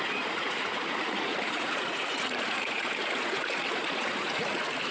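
Shallow stream water running and splashing around people wading in it, with water being poured out of a metal bucket into the stream near the end.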